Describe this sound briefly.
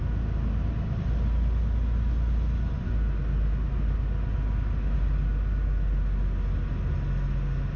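Truck engine running at low speed as the truck drives slowly out of a yard, heard from inside the cab: a steady low rumble.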